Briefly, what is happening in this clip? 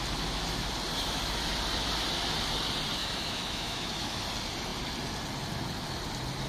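Steady rain hiss mixed with traffic on wet streets, swelling and fading as vehicles pass.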